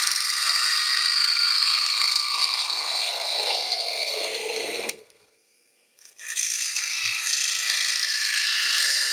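Bowl gouge cutting across the inside bottom of a wooden bowl spinning on a lathe: a steady hissing rasp with a thin whistle as shavings peel off. The cut stops for about a second a little past halfway as the tool comes off the wood, then starts again.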